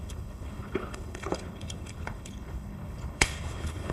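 Scattered small clicks and scrapes of hands and an electrician's knife working the cut sheath off the end of a 10 mm green-and-yellow earth cable, with one much sharper click about three and a half seconds in.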